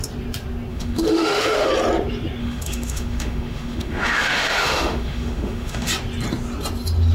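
Marking out with a pen and metal ruler on paper over a plastic chopping mat: two scratchy rubbing strokes, each about a second long, with a few light ticks between them.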